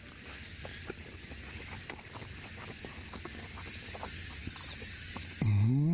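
Insects buzzing steadily in a summer forest, with faint clicks and taps from eating with a wooden spoon off a wooden plate. Near the end a man gives a closed-mouth 'mmm' that rises in pitch, savouring the food.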